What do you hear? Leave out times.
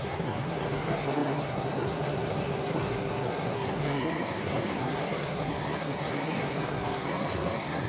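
Steady, unbroken industrial noise in a blast furnace cast house during tapping, from the furnace's machinery, air and fume handling and the tap itself. There are no separate knocks or bangs.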